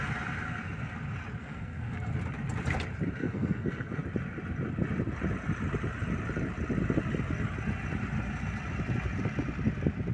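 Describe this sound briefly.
A car driving, heard from inside the cabin: a steady low engine and road rumble with a hiss of tyre and air noise.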